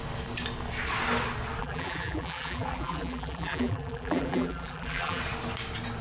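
Metal spoon stirring in a small stainless-steel saucepan of boiling water and basil leaves, giving a few sharp clinks against the pan and short scraping swells, over the faint steady sound of the pot at the boil.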